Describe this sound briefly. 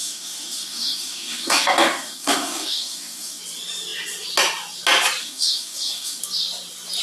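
Metal knife, fork and serving spoon clinking and scraping against a metal baking pan while breaded steaks under melted cheese are cut and lifted out. A handful of sharp clinks.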